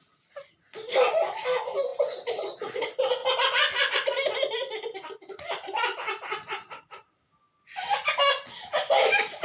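Hearty laughter that starts about a second in, breaks off briefly about two-thirds through, then picks up again.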